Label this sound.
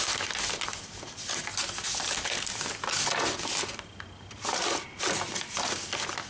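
paper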